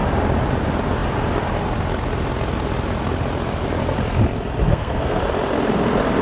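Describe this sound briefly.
Outdoor heat pump units running: a 1994 Lennox Elite Series HP-25 starting up in heat mode, its compressor humming and its condenser fan rushing, alongside a neighbouring Lennox heat pump running in defrost.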